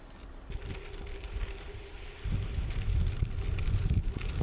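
Wind noise on the camera microphone and the rolling noise of a bicycle's tyres, with a faint steady hum through the middle; the low rumble gets much louder about halfway through as the bike rides onto a rough path.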